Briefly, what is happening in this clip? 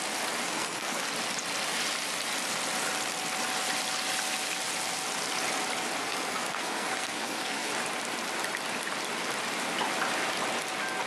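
Light tempura batter frying in a commercial deep fryer of hot oil.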